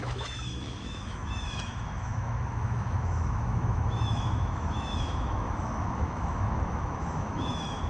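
A bird calling over and over in short, falling high calls, mostly in pairs, over a steady high insect drone that sets in about two seconds in. A single sharp click comes just under half a second in.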